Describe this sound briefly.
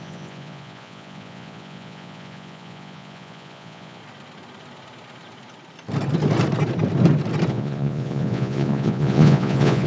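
Car engine running as it drives along a rough dirt track, its pitch rising and falling a few times.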